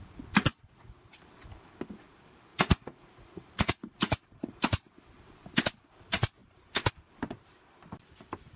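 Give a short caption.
Pneumatic nail gun firing single shots into the pallet pine boards as the panels are fastened.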